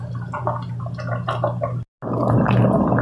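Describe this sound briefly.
Pot of mushroom soup boiling in an aluminium stockpot: a steady, dense bubbling with many small pops, over a low steady hum.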